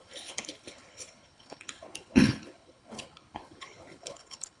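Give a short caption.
Close-up eating sounds: chewing instant noodles and rice, with irregular sharp clicks of a metal spoon against a plastic bowl and a few short wet slurping noises.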